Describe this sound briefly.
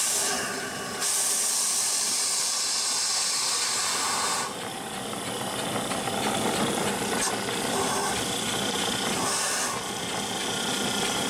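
Small steam engine running on live steam, with a steady hiss of steam and condensate blowing out of it as it runs the water out.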